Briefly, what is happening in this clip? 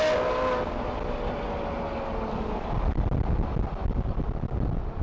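Ferrari engines on Kline Innovation exhausts, the F12's V12 and the 458 Spider's V8, revving and accelerating, rising and falling in pitch with several sharp exhaust cracks.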